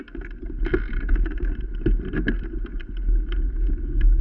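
Mountain bike rolling fast over a bumpy grass trail: a steady low rumble with frequent irregular rattles and knocks as the bike jolts over the ground, with some wind on the microphone.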